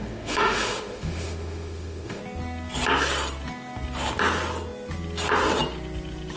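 Kitchen knife slicing through tomato halves and striking a wooden cutting board: about six separate sharp cuts at uneven intervals, each with a brief fading scrape.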